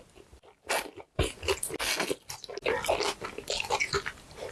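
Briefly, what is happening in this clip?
Chewing and biting of sushi: rapid short clicks in two long bouts, broken by brief pauses between bites.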